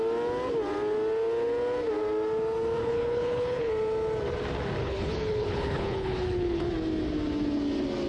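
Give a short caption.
600cc supersport racing motorcycle engine heard close to its exhaust silencer, at full throttle.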